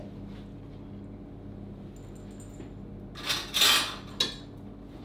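Metal spoon clinking and scraping in a foil roasting tray as pan juices are spooned over a roast turkey, with small clicks early and a louder noisy scrape lasting about a second around three and a half seconds in.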